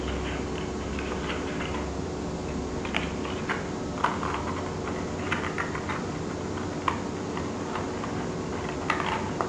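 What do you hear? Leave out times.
Folded origami paper modules crackling and clicking in short, irregular bursts as they are handled and slotted together, over a faint steady hum.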